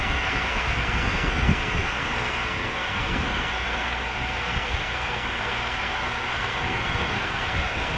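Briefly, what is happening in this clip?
Bucket truck's engine idling, a faint steady hum.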